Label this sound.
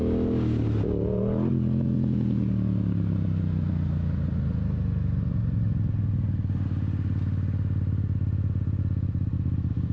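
motorcycle engine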